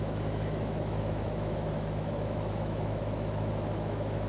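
A steady low mechanical hum at one constant pitch, unchanging throughout, with no handling noises standing out above it.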